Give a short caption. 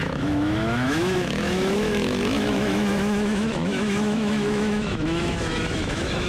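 Motocross dirt bike engine running at race pace, its revs rising and dropping over and over through the jumps and corners.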